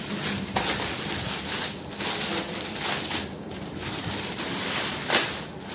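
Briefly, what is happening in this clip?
Clear plastic packaging bag crinkling and rustling as it is handled and pulled open, with several sharper, louder crackles.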